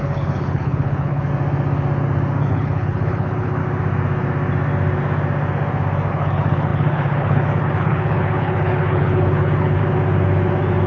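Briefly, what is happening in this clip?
V/Line A class diesel-electric locomotive A66 approaching from a distance: a steady low engine drone that grows gradually louder.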